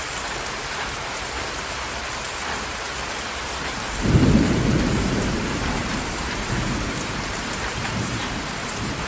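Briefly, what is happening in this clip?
Steady rain, an even hiss throughout.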